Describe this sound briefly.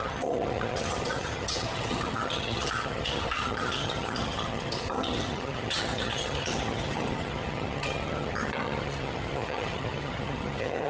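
Plastic measuring cups and jars being handled on a table: scattered light clicks and knocks as the nested cups are pulled apart.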